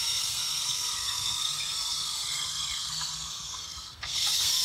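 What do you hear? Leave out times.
Servo motors in an InMoov robot's arms and shoulders whining as the arms move through programmed poses.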